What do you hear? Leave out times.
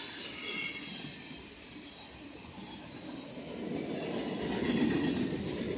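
Union Pacific manifest freight train's cars rolling past at high speed: a continuous rumble and rattle of steel wheels on the rails.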